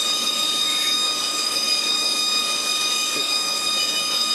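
HAAS TL-3 CNC lathe spindle turning aluminium bar stock, running at a steady speed with a steady high whine.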